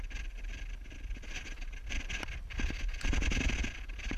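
Handling noise from a camera worn by a moving airsoft player: clothing and gear rustling and scuffing, with scattered clicks and a louder rumbling knock about three seconds in.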